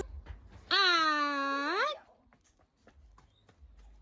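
A toddler's drawn-out wail: one long call of about a second, starting about a second in, that dips in pitch and rises again at the end.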